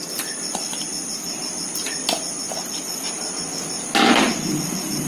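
Crickets chirping steadily in the background while raw chicken pieces are dropped into batter with a few soft clicks. About four seconds in comes a single loud knock of kitchenware, followed by quieter handling of the bowl and spoon.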